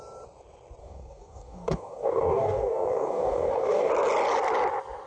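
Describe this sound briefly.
A (tr)uSDX QRP transceiver's speaker giving a short beep.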